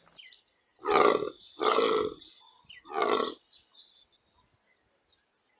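Young nyala antelope giving three short, hoarse calls about a second apart, with faint bird chirps between and after them.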